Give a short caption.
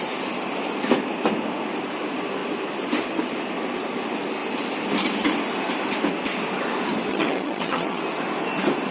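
Automatic tape-roll packing machine running.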